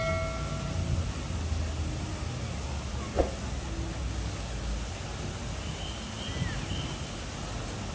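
Busy city-square street ambience: a steady low rumble of road traffic. A short ringing tone sounds at the start, and a single sharp knock comes about three seconds in.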